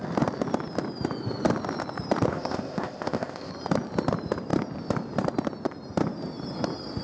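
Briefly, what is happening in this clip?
Aerial fireworks going off in a dense, continuous barrage, bangs and crackles of bursting shells following one another without a break.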